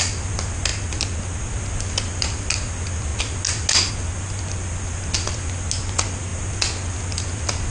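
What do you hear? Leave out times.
Balisong (butterfly knife) being flipped by hand: its handles clack against each other and the blade in irregular sharp clicks, sometimes two or three in quick succession, with pauses between runs.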